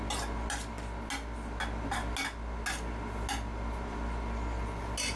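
Spoon clinking against the side of a stainless steel pot while stirring thin-sliced watermelon rind with spices and lemon juice: about nine sharp, irregular knocks.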